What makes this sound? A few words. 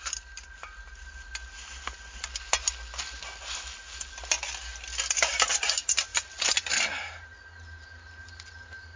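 leaves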